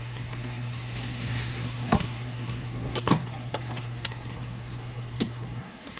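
Light clicks and knocks of a plastic fuel pump and sending unit module being lifted out through the fuel tank's opening, three of them sharper than the rest. A low steady hum runs underneath and cuts off about five and a half seconds in.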